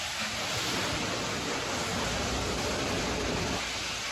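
Conveyor car wash tunnel running: a steady rushing hiss of water spray and spinning brushes, easing off slightly near the end.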